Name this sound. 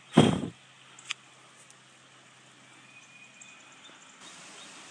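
thump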